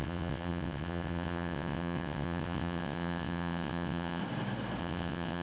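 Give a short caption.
Diesel passenger train pulling into the station.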